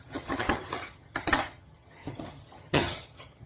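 Metal spoon, whisk and glass kitchenware clinking and knocking: a handful of sharp clinks and taps, with one heavier knock about three seconds in.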